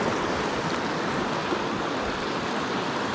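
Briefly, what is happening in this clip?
Shallow mountain river rushing over rocks and around a fallen log, a steady wash of running water. A few brief bumps close to the microphone rise above it.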